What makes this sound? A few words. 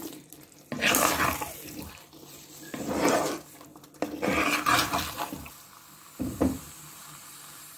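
spatula stirring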